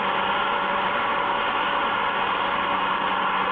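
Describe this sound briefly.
Steady hiss with a low hum.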